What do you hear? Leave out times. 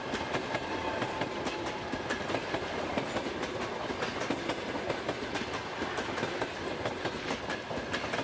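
EP2K electric locomotive and passenger train passing at speed.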